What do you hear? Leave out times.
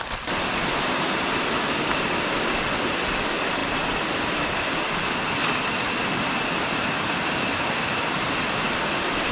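Rushing water of river rapids, growing steadily louder as it is approached, under a steady high insect drone.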